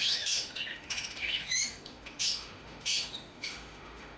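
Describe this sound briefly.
Caged parakeets squawking: about ten short, shrill calls at uneven intervals.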